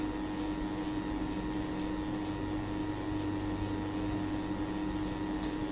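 Steady background hum with a low hiss and no speech, a few constant tones running through it without change.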